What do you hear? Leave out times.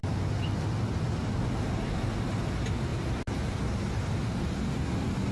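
Steady motor-vehicle engine and road noise, with a low engine hum.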